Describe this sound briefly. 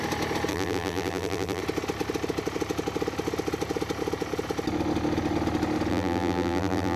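Yamaha DT 125's two-stroke single-cylinder engine, fitted with a Giannelli exhaust, idling steadily.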